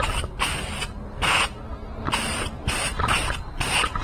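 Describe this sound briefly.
Aerosol can of Rust-Oleum truck bed liner shaken hard.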